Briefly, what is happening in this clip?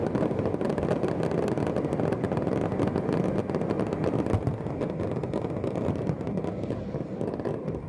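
Dense fireworks barrage: many shells bursting at once, merging into a continuous rumble thick with crackles.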